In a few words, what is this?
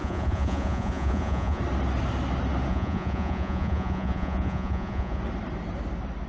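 diesel locomotive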